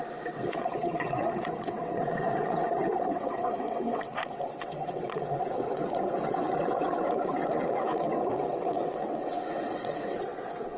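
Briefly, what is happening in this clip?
A scuba diver breathing through a regulator underwater.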